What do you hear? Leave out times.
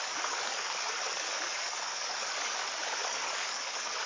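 Small stream cascading over rocks into a pool: a steady, even rush of running water.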